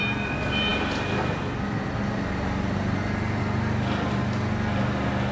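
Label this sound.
forklift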